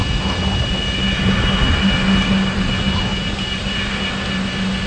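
Golf cart driving along a paved street: a steady drive hum with a faint high whine, over uneven wind and road rumble on the microphone.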